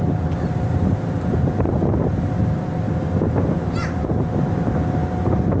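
Ship's engine running steadily under way in rough water, with wind buffeting the microphone and the wash of waves along the hull.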